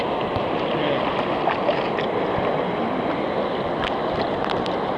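River water rushing steadily past a gravel bar, with a few short clicks about four seconds in.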